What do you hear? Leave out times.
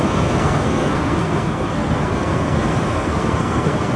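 Steady road and wind noise inside the cabin of a moving car, a constant low rumble with an even hiss over it.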